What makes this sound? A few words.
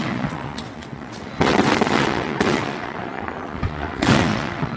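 fireworks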